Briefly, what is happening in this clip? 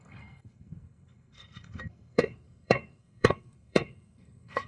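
Hammer striking a metal drift to drive the inner bearing race out of a Ford E-series van's front wheel hub: about eight sharp, ringing metallic hits. There are two single blows first.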